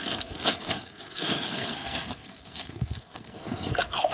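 Thin black plastic bag being handled, crinkling and rustling in irregular bursts of sharp crackles.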